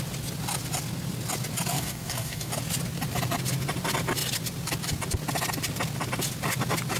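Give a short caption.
Monami Plus Pen 3000 fibre-tip pen scratching on paper in quick, short hatching strokes, coming in dense runs of rapid scratches with brief pauses between.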